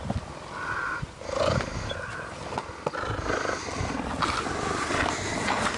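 A cheetah purring continuously at close range, with two sharp knocks about two and a half seconds in.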